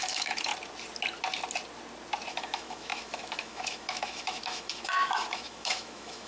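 Water poured from a plastic measuring cup into a cup of white glue, then a wooden craft stick stirring the glue mixture, with many small clicks and taps against the cup. A brief squeak about four and a half seconds in.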